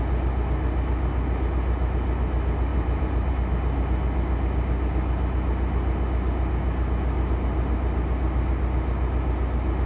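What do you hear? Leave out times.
Caltrain diesel-electric locomotive standing still with its engine running: a loud, steady low drone that does not change, with a faint steady high whine above it.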